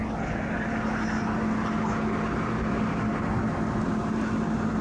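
Steady mechanical drone with a constant low hum, and faint voices in the background.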